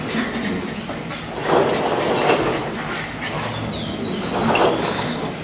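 English bulldog puppies at play: short, high-pitched squeaks, a cluster of them just before the end, over scuffling on a tiled floor.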